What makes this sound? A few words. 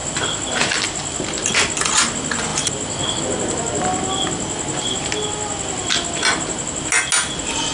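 insects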